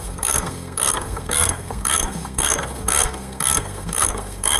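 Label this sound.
ratchet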